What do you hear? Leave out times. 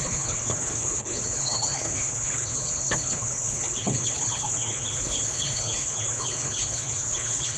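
Steady high-pitched drone of insects.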